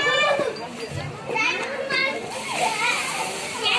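Overlapping voices of children and women talking and calling out, several of them high-pitched.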